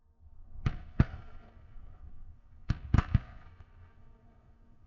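A run of sharp, irregular bangs over a steady low rumble, fading in from silence at the start: two bangs about a second in, a quick cluster of three near three seconds, and one more just before four.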